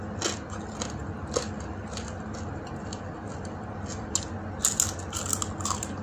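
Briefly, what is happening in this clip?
Metal spoon scraping and clinking against a small glass bowl in two bunches of sharp clicks, some ringing briefly, over a steady low hum.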